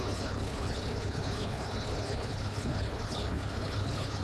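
Steady low rumble of an idling engine, with scattered high bird chirps above it.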